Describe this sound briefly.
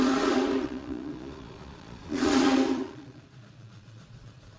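Union Pacific Big Boy 4014's steam chime whistle sounding a chord of several notes.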